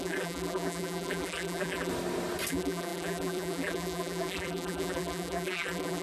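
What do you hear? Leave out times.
Wooden spatula stirring and tossing flat rice noodles and vegetables in a nonstick frying pan, with irregular light clicks and taps as it strikes the pan. A steady low hum runs underneath.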